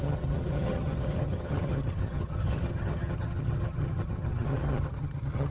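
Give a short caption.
Denver airport's rubber-tyred automated people-mover train running through its tunnel, heard from inside the car.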